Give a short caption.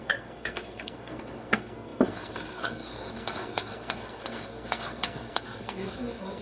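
A utensil scraping, tapping and clinking against a stainless steel mixing bowl as crumbled boiled egg yolk is stirred.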